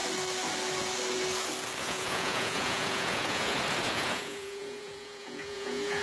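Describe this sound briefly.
Steam car wash machine's steam jet hissing steadily over a constant hum from the machine.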